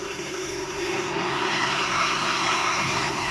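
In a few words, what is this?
toy excavator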